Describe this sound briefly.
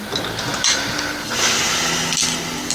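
Small M2.5 screws, spring washers and flat washers clicking and clinking as fingers handle them and fit them into a plastic printed extruder body.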